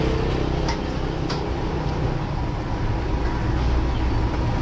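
Steady low rumble of a wok burner with noodles sizzling in a large wok, and two sharp clinks of the metal spatula against the wok about a second in.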